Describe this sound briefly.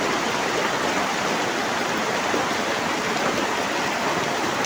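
Steady rushing of running water, an even hiss with no breaks.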